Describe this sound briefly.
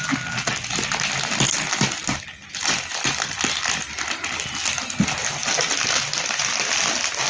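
Plastic courier mailer crinkling and rustling as it is slit open with a small cutter and handled. Scattered small clicks run through it.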